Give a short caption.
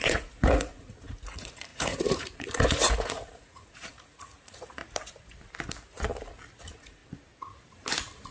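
Pink slime mixed with small foam beads being poked, pressed and stretched by hand in a plastic tub, giving irregular crackling, clicking and sticky tearing sounds.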